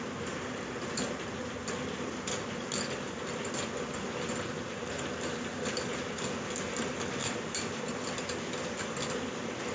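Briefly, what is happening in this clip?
Soft, irregular clicking and rustling of a plastic mesh net being rolled up over a hand and forearm, with bangles on the wrist clinking lightly now and then.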